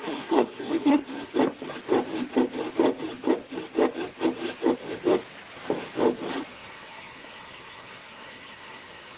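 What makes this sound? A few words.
handsaw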